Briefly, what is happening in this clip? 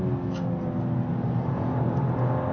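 2023 BMW M2's twin-turbo inline-six engine heard from inside the cabin, running hard on track. Its note dips early on as the car slows and drops from fourth to third gear.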